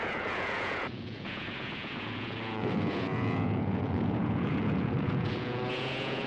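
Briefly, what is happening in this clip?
Air-raid soundtrack: propeller warplane engines droning, with repeated falling-pitch passes as the planes dive. Heavy gunfire and explosions run through it.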